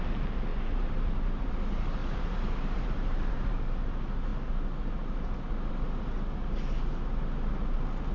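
Vehicle engine idling, a steady low rumble with a faint low hum.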